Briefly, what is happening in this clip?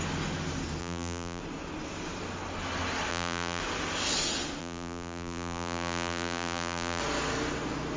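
Renault 440 truck's diesel engine running at low road speed, heard from the cab. Oncoming lorries pass close by in brief rushing swells several times.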